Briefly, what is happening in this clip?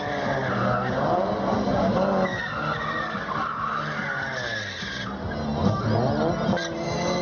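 Engine of a first-generation Mazda MX-5 Miata revving hard, its pitch rising and falling over and over while the car drifts in circles. The tyres skid and squeal on the wet pad.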